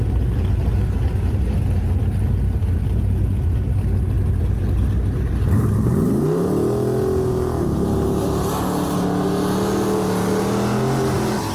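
A loud, steady low rumble, then about six seconds in an AMC Gremlin drag car launches: its engine note climbs fast and stays high, stepping in pitch a few times as it accelerates away down the strip.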